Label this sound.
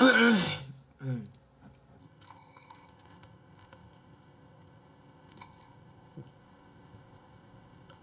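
person sipping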